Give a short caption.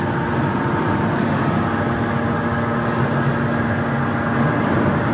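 Hydraulic power unit of a 500-ton scrap metal baler running with a steady hum, with a few faint clicks.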